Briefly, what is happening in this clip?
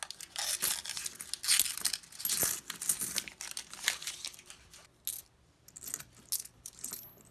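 Nickels clinking and clicking against each other as they are slid around and sorted on a mat, with bursts of denser jingling.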